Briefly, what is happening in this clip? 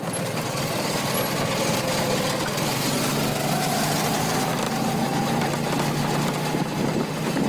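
Go-kart's small petrol engine running under way, its whine rising and falling in pitch as the engine speed changes.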